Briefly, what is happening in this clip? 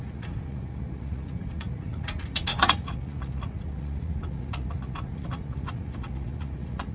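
Light metallic clicks and clinks of hub bolts and tools being handled while a new wheel hub bearing is fitted.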